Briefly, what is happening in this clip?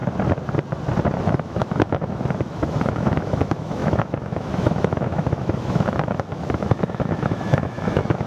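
Massed aerial fireworks: many shells bursting at once in a dense, unbroken barrage of overlapping bangs and crackle.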